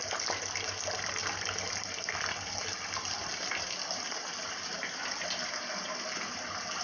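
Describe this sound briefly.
Hot-spring water pouring steadily from a pipe spout into an outdoor bath tub, a continuous splashing gush with many small splashes on the pool's surface.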